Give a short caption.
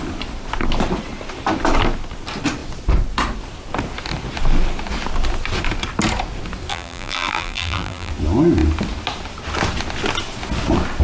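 Handling noise from a handheld camera carried around a small room: scattered knocks, clicks and rubbing.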